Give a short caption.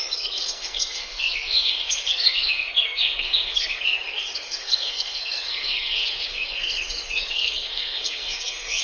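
Many small birds chirping and twittering at once, a dense, continuous chorus of high calls.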